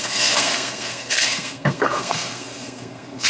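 Plastic grocery bags rustling as they are handled, with a few short knocks of items against the counter about one and a half seconds in. Near the end a louder steady rushing sound starts.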